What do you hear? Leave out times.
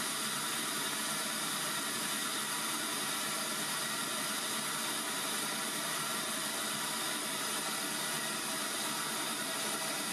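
Machete MM-65 pro-audio style car speaker playing a steady test noise at full volume for a loudness measurement, reaching about 76 dB on the meter. It is a constant, even hiss that does not change.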